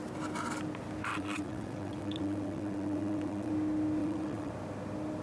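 A steady, unexplained low hum, holding one pitch over a low rumbling haze. A few sharp clicks and rustles come about half a second to a second in, from the camera being handled.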